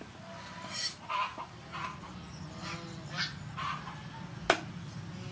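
A knife working a sea fish on a wooden chopping board: a run of short scraping strokes, and one sharp knock of the blade on the board about four and a half seconds in.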